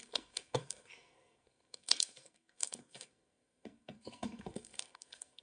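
Sticky, wet slime squeezed and pulled apart by hand, giving quick crackles and pops in three bursts.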